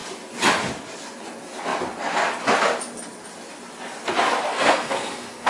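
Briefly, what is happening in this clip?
Kitchen things being handled and rummaged through: a series of irregular rattles, knocks and rustles.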